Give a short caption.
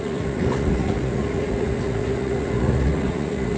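KRL electric commuter train standing at the platform with its doors open, its onboard equipment humming steadily. The hum carries one constant mid-pitched tone over a low rumble.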